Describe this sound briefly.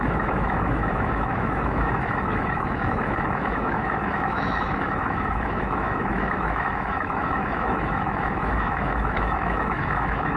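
Steady road rumble and wind noise picked up by a handlebar-mounted camera on a moving bicycle: tyres rolling on pavement and air rushing over the microphone.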